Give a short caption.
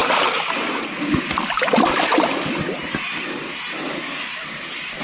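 A large carp thrashing in shallow water at the bank while held in a lip grip.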